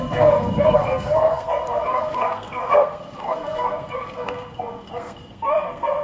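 A pack of beagles baying on a rabbit's trail: overlapping yelping cries, several a second, with hardly a break. The hounds are on the scent, running the rabbit.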